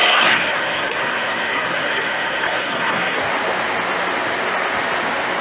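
Steady hiss of running water in an aquarium. Just after the start a brief, loud noise lasting about half a second cuts in over it.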